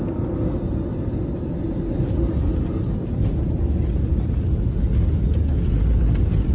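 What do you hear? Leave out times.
Jet airliner cabin noise heard from a window seat.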